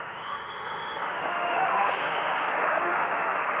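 Audience applauding, growing louder after about a second and a half.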